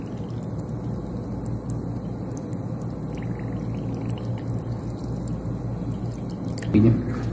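Water and trapped air being flushed out of a thin hose end held under water in a pot, a faint steady bubbling and trickling as the excess air is purged from the line.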